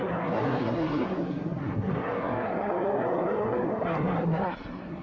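A loud, continuous rushing rumble, like a big explosion, that drops away sharply near the end.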